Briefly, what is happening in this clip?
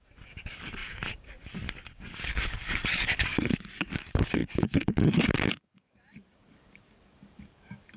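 Handling noise from a carried action camera.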